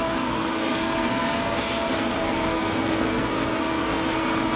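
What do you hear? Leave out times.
Steady machinery noise from nearby refrigeration units under maintenance: a continuous whir and hiss with a steady hum.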